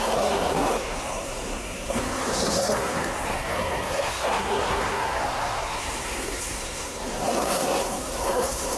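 Water spray rinsing grime off a truck's fender well and undercarriage: a steady hiss of water striking the surfaces, rising and falling as the spray is moved around.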